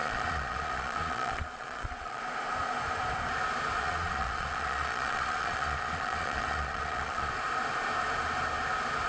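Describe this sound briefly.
In-cockpit noise of a MiG-29 fighter in flight: a steady drone of twin jet engines and rushing air, with a constant high whine over a low rumble.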